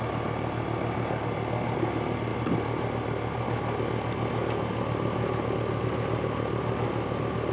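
R410A outdoor air-conditioning condenser running, a steady low hum of the compressor and condenser fan. A single light click about two seconds in.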